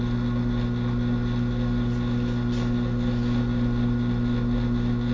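A steady, even hum with a low buzz beneath it, unchanging throughout, and a few faint clicks between about two and three and a half seconds in.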